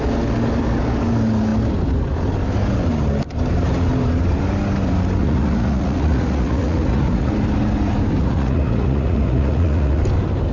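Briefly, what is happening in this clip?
An all-terrain vehicle's engine running steadily while under way.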